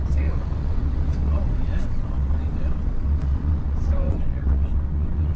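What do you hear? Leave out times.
A car's engine and road noise as a steady low rumble inside the cabin while it drives slowly, with faint voices underneath.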